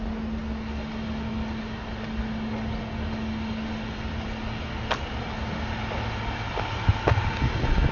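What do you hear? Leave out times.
Steady low rumble and hum of motor traffic.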